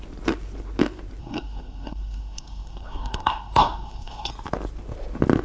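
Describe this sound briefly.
Close-miked chewing of White Turkestan edible chalk.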